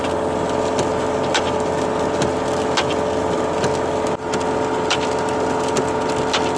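A car driving on a wet road, heard from inside the cabin: a steady engine and tyre drone with a constant hum. A sharp tick comes about every one and a half seconds, with fainter ticks in between.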